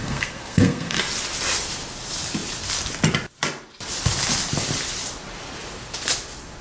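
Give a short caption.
Pie dough being handled and cut into thin strips along a steel ruler: scattered light clicks and taps of the ruler and tools on the work surface, with soft scraping of the cutter through the dough.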